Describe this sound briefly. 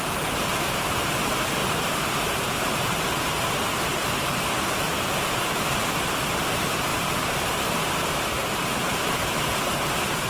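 Small woodland waterfall cascades pouring over mossy rocks into a pool: a steady, unbroken rush of falling and splashing water.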